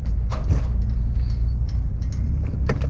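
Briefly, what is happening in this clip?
An engine running steadily in the background.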